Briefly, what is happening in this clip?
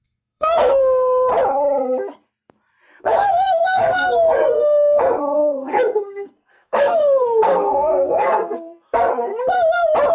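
A dog "talking".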